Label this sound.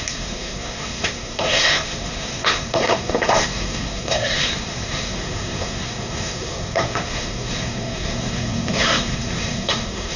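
stirring spoon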